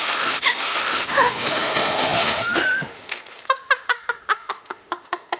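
Loud crinkling and rustling of clear tape stretched across a doorway as a man walks into it and goes down to the floor. From about three and a half seconds in comes a run of short, quick laughs, about five a second.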